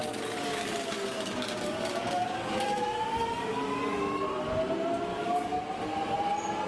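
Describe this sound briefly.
Two Hankyu 8000-series electric trains. One rolls in and brakes, its traction-motor whine falling in pitch as it slows.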